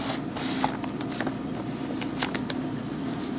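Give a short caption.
Fingers rubbing and pressing a strip of paper down onto card coated in gel medium.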